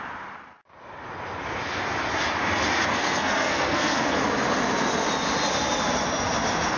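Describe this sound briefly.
Jet airliners' turbofan engines running loud as the aircraft pass low on final approach and landing, including a KLM Boeing 737-400. The roar carries a faint engine whine.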